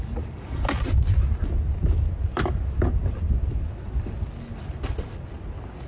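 A cardboard box being opened and its contents handled: three sharp knocks and scrapes from the flaps and packaging, over a low steady rumble.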